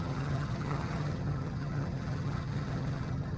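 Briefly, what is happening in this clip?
Gyroplane engine and propeller idling steadily.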